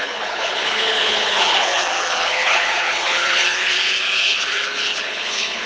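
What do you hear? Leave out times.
A pack of two-stroke Parilla racing kart engines running at high revs in a dense, steady buzz.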